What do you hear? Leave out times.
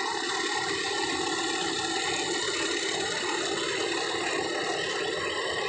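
Yanmar rice combine harvester running steadily as it cuts and threshes, a continuous machine noise with high whining tones over it.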